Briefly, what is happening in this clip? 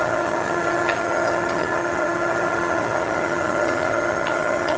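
Okamoto ACC-1224DX surface grinder running with its hydraulic pump on, the wheel spindle turning and the table traversing: a steady mechanical hum with several held tones and a few faint clicks.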